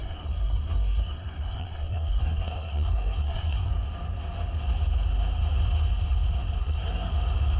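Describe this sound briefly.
Motorcycle cruising at a steady road speed, its engine running steadily under heavy wind rumble on the camera microphone.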